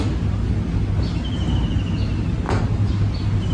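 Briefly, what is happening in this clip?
Outdoor birdsong over a steady low background hum. A flurry of short high chirps comes first.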